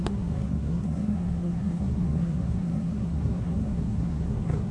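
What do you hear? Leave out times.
A steady low electrical or mechanical hum, with a few faint clicks.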